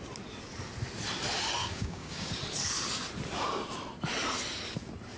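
Two people kissing: breathing heavily in a run of breaths, with a few soft lip clicks.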